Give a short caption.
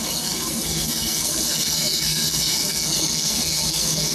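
Flour-coated chicken livers frying in hot olive oil: a steady sizzle.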